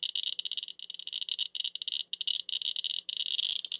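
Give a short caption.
Inspector EX Geiger counter clicking: a few scattered clicks.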